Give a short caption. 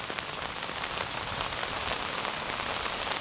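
Steady hiss of running floodwater pouring through a washed-out road embankment.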